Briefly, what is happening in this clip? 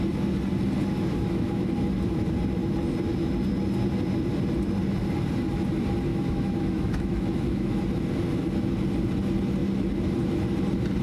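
Cabin noise of a Boeing 737-800 taxiing, heard from inside the cabin: its CFM56-7B jet engines at idle make a steady rushing hum with a low drone.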